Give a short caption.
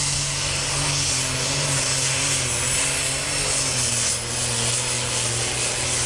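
Super Stock pulling tractor's turbocharged diesel engine at full power, dragging the weight sled down the track: a loud, steady engine noise with a high turbo whine over it.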